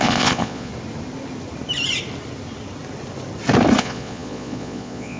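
Red-breasted parakeets' wings flapping in two fluttering bursts, one at the start lasting under a second and a shorter one about three and a half seconds in, as birds fly to the nest bank. A short high call comes about one and a half seconds in and another brief call near the end.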